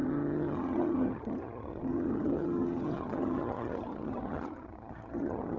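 KTM dirt bike's engine running at low speed over a rocky trail, its revs rising and falling with the throttle, and easing off briefly near the end before picking up again.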